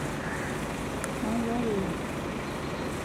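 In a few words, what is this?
traffic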